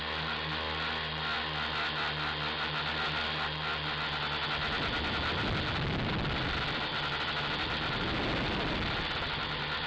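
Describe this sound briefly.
Tricopter's three electric motors and propellers running steadily, heard close on the craft's own camera microphone.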